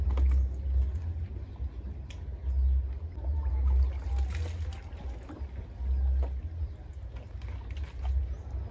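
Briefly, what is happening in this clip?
Bath water poured from a plastic dipper over a person, splashing and trickling down onto the ground and back into the bucket, in scattered splashes. An uneven low rumble runs underneath.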